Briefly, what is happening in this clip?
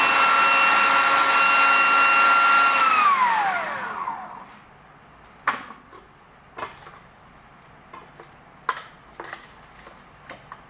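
Electric food processor grinding boiled chana dal.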